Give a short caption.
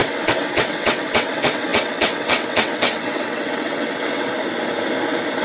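Steady hiss of a propane torch flame, with a hammer striking a heated steel nail against a bench vise.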